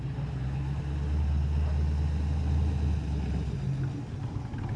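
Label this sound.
car engine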